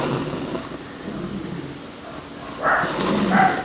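Doubled embroidery thread drawn up through fabric stretched in a hoop, a soft rustling pull, with a brief faint sound about three seconds in.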